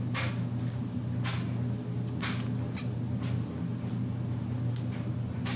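Tabby kitten chattering at a laser-pointer dot it is stalking, a sign of its hunting excitement. The chatter comes as faint, short clicky bursts about every half second to a second, over a steady low hum.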